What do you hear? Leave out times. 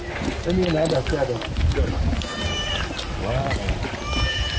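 Voices talking in the background.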